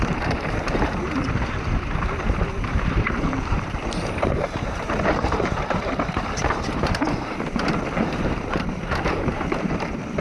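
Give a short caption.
Mountain bike riding fast downhill on dirt.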